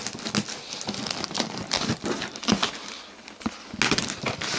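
Parcel being unpacked by hand: scattered crinkling and crackling of packaging, with a sharper snap about four seconds in.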